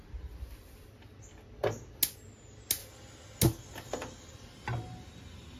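A gas stove being lit and a frying pan handled: about six sharp clicks and knocks in quick succession, the loudest about three and a half seconds in.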